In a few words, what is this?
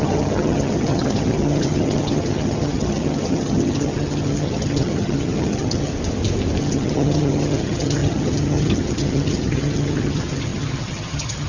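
thunderstorm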